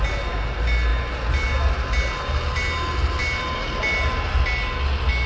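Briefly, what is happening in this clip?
HO scale model train of hopper cars rolling past on the layout, over a steady low rumble.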